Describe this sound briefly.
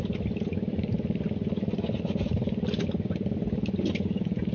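Small boat engine running steadily at idle, an even, unchanging hum, with a few faint knocks.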